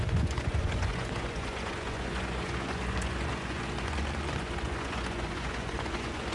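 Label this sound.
rain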